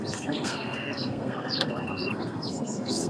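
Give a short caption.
Songbirds chirping: many short, quick down-sweeping calls and a repeated thin high note, over a steady background hiss.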